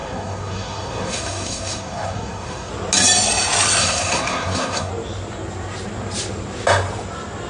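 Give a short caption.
Metal knife blade scraping across a stone slab to gather up diced carrot.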